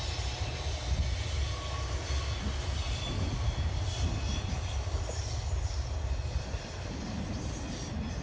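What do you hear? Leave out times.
Double-stack intermodal container cars of a freight train rolling slowly past: a steady low rumble of wheels on rail.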